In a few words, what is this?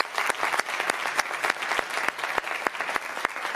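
applause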